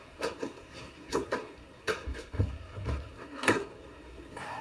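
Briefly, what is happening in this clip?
Irregular metal clicks, knocks and scrapes of three-speed coaster brake hub internals being worked and pried loose by hand, as a stuck part is freed.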